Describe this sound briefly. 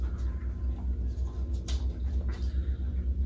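A steady low rumble, with scattered light clicks of an Alaskan malamute puppy's claws on a wooden floor as it walks about.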